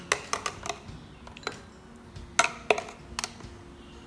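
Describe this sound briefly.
Irregular light clicks and taps of a metal spoon knocking against a clear jar of sliced kiwi as the fruit is handled and scooped.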